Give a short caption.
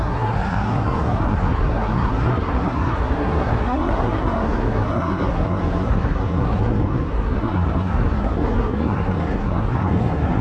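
Steady road noise of a car driving on city roads and highway.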